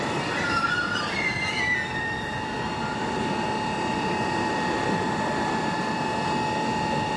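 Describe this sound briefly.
Electric commuter train pulling into the station: a falling motor whine.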